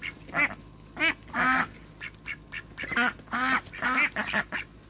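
Domestic ducks quacking: several short calls in the first two seconds, a pause, then a quicker run of quacks from about three seconds in.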